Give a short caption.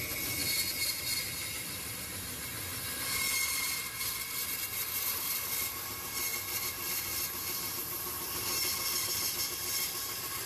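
Bandsaw cutting a maple neck blank: a steady machine whine with the high hiss of the blade in the wood, its level wavering a little as the cut goes on.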